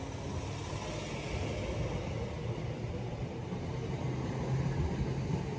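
Electric multiple-unit passenger train running past along the platform: a steady rumble of wheels on rail and carriage noise.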